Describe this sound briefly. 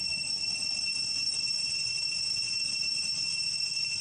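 Insects droning in the trees.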